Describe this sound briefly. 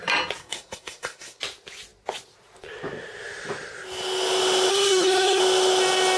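Knocking and clattering as work is handled.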